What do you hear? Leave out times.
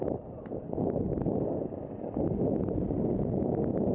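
Helmet-camera recording of a Giant Reign mountain bike rolling over grass and dirt: a steady rumble of wind and tyre noise on the microphone, with scattered sharp clicks and rattles from the bike.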